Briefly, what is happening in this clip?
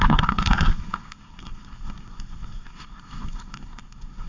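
Skis running down a snowy slope.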